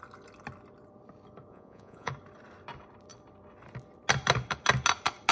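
A glass bowl knocking and clinking against a plastic strainer as soaked cloves are shaken out of it: a few scattered clicks, then a quick run of loud, sharp knocks over the last second and a half.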